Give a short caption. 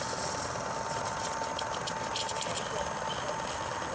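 Live-steam model launch's steam plant running.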